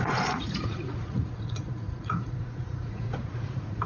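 A sink tap's last trickle dying away in the first half second, then a few faint, scattered drips of water, the clearest a little after two seconds.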